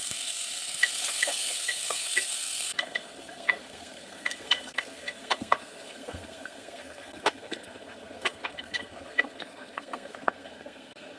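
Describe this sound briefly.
Hot ghee crackling and sizzling in an aluminium pressure cooker, with a spatula stirring and knocking against the metal in quick clicks.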